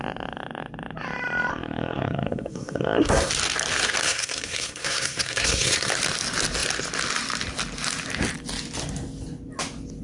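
Sheet of notebook paper being handled and crumpled. A sharp knock comes about three seconds in, followed by about six seconds of continuous crinkling that fades near the end.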